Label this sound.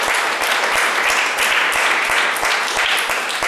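applause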